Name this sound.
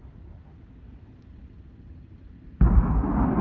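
rocket launcher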